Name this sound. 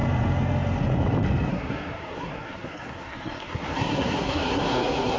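tractor engine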